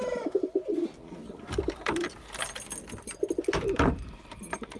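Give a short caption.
Backyard pigeons cooing and chickens calling.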